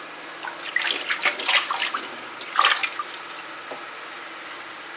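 Water splashing from a kitchen tap as hands are rinsed, in irregular splashes that start about a second in and stop after about two seconds.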